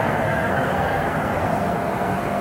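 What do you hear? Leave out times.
Airbus A320's twin turbofan engines at climb power as the airliner departs: a steady rumble with a held tone running through it, slowly fading as the aircraft climbs away.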